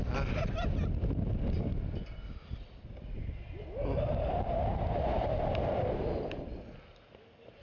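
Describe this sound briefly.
Wind rushing over the microphone of a camera worn by a jumper swinging on a puenting rope.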